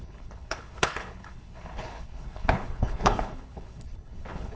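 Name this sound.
cordless drill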